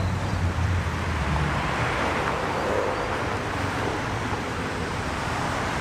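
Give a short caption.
A car engine running at low revs as the car pulls slowly out into traffic.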